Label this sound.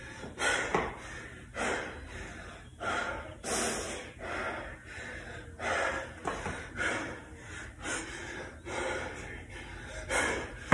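breathing, dumbbell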